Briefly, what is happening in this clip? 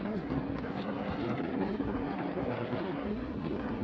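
Wind buffeting the microphone of a camera riding on a mountain bike, over the steady crunch and rattle of knobbly tyres on a gravel track.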